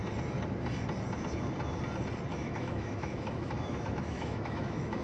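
Inside a truck cab at highway speed: a steady drone of engine and tyres on the road, with frequent small rattles and clicks from the cab.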